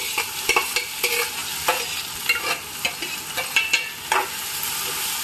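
Chopped onions sizzling in hot ghee in a kadhai, with a metal spoon scraping and clicking irregularly against the pan as they are stirred.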